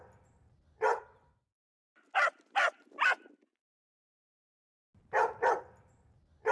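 Dog barking: nine short, sharp barks in three groups of three, with pauses between the groups.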